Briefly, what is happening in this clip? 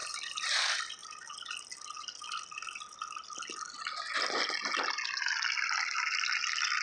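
Water trickling and dripping as it wells up and spills over the rim of a flowing artesian well pipe.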